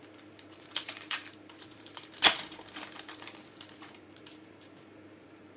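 A foil trading-card pack being torn open by hand: crinkling and rustling of the wrapper, with a short run of crackles about half a second in and one sharp, loud rip about two seconds in, then softer rustling as the cards are handled.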